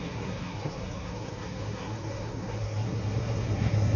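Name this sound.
car engine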